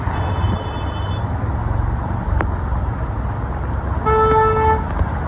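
Heavy rain hissing on a flooded road as cars drive through the water, with a steady low rumble of traffic. A car horn toots faintly near the start, then loudly for just under a second about four seconds in.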